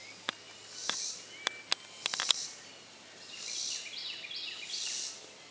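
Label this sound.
bird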